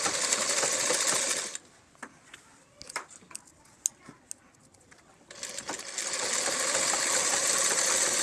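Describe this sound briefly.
Sewing machine stitching a seam through cloth.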